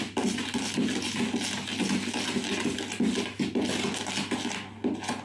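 A metal utensil stirring and gently folding a soft mixture in a plastic mixing bowl: a steady run of quick, soft scrapes and taps against the bowl.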